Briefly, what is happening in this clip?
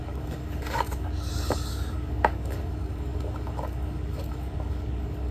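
Steady low room hum with a few small scattered clicks and taps.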